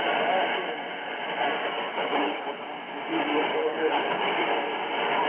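A JRC NRD-545 receiver's speaker playing a faint voice from a distant AM shortwave broadcast, cut off above the speech range and carried on steady hiss. The level swells and sinks as the signal fades in and out: the receiver's AGC pumping the sound as the signal comes in strong, then weak.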